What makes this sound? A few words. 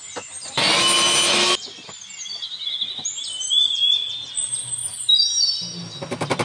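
electric drill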